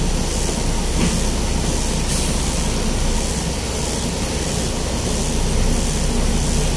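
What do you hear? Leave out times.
Truck engine running at low speed, heard from inside the cab as it rolls slowly, over a steady hiss.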